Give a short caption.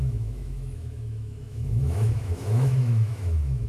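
Suzuki Jimny JB74's 1.5-litre four-cylinder engine being revved again and again through an aftermarket GReddy dual-exit exhaust.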